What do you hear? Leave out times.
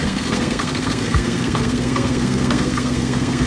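Small engine running steadily at idle.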